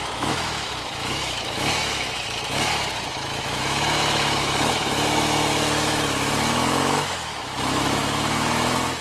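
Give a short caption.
BSA A65 650 cc parallel-twin engine, freshly rebuilt and being run in, pulling on the road: its note rises and falls several times as the rider accelerates and backs off, with brief dips between, over steady wind noise on the microphone.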